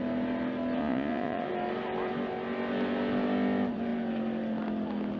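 Race car engine running hard on track, heard from inside the cockpit. The revs dip briefly about three and a half seconds in and climb again.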